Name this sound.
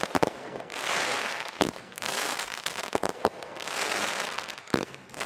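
firework cake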